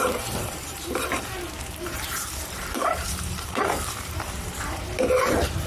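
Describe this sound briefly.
Metal spoon stirring and scraping scrambled eggs and sliced hotdogs in a frying pan, with irregular scrapes and taps against the pan. The oil sizzles underneath as the eggs fry.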